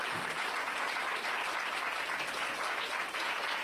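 Audience applauding, tapering off near the end.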